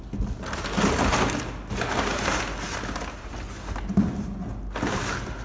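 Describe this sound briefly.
Crinkly plastic packaging being handled, rustling in several irregular bursts with a few light clicks in between.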